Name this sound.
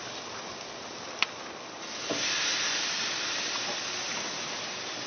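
sizzling meat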